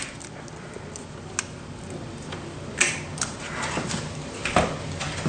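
Scattered sharp clicks and snips of small hand wire strippers, with rustling and a brief scrape of thin alarm cable being handled, about three seconds in.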